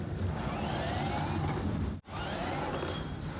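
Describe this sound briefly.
Small DC gear motors of a cardboard toy RC car running as it drives over concrete.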